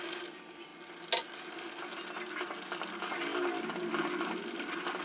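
A pot of soup simmering while wooden chopsticks stir it, as tapioca-starch slurry is stirred in to thicken it; one sharp click about a second in.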